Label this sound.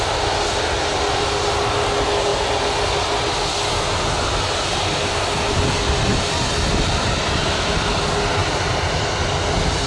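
jet airliner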